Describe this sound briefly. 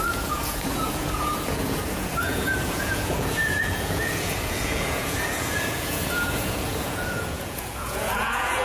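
Shopping-mall ambience with an escalator running: a steady low rumble, with faint short high notes at changing pitches above it.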